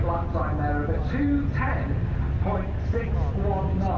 Silverstone Circuit, Towcester, UK - british motorcycle grand prix 2021 ... moto three ...
moto three free practice three ... copse corner ... olympus ls 14 integral mics ...